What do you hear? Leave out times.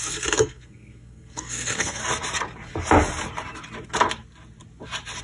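Pages of a paperback comic book being handled, turned and riffled by hand: five bursts of paper rustling with short pauses between.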